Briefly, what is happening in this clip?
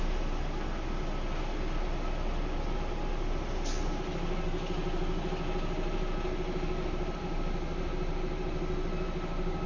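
A 2022 DAF XF 480 truck's six-cylinder diesel engine running steadily at low speed while manoeuvring.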